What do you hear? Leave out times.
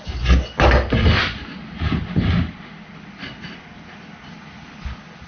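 Pencil scratching lines along a metal level laid on a pine board, with the level sliding and knocking on the wood in short scrapes and knocks.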